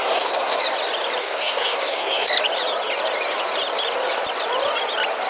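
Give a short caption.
Water jets of a large illuminated fountain display spraying and falling back, a steady hiss of water threaded with many short chirpy squeaks.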